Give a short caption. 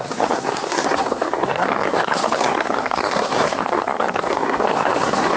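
Skis sliding and scraping over firm groomed snow at speed, a steady coarse noise mixed with wind buffeting the microphone.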